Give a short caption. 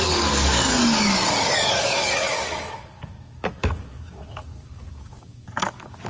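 Greenworks electric pressure washer's motor and pump starting abruptly as power comes on at the GFCI plug.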